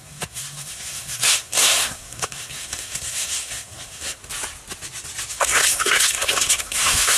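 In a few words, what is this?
hands in soil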